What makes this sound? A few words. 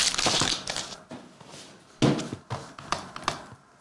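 card pack wrapper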